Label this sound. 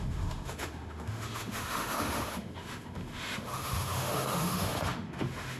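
cardboard envelope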